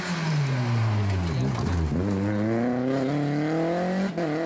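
Rally car's engine going past on a stage. The engine note falls for about two seconds as the car slows into the bend, then climbs steadily as it accelerates away. There is a quick gear change a little after four seconds.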